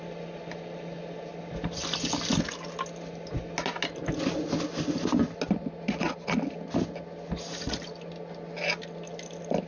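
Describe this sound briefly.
Chef's knife knocking on a wooden cutting board in scattered chops and slices.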